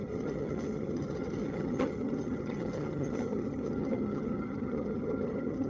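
Steady road and engine rumble heard from inside a moving vehicle, picked up by its dashcam, with a single brief click about two seconds in.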